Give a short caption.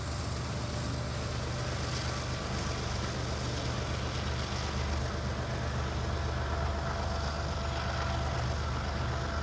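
Diesel-electric helper locomotives shoving a heavy freight train up a steep grade under hard pulling: a deep, steady engine drone with wheel and rail rumble. It slowly fades as the locomotives pull away.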